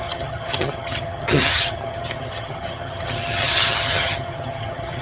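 Hands pressing a plastic silkscreen transfer onto a terry-cloth towel and peeling it off again, fuzzing it with lint to take off some of its tack: soft rubbing and rustling, with a louder pat about one and a half seconds in.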